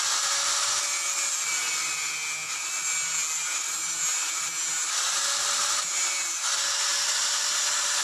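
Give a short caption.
Electric angle grinder with a cutting disc grinding into a metal pipe, a loud steady hiss over the motor's whine, with brief dips as the disc bites and lifts.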